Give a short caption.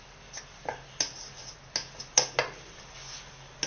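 Light, irregular clicks and taps of fingers and a knife tip against a stainless steel plate as the rolled dough is pressed and evened along the rim, about twenty in all, over a faint steady low hum.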